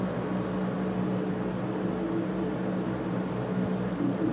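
Steady low mechanical hum, a constant drone with a faint hiss over it.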